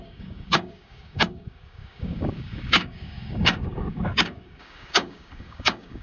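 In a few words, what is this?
knife stabbing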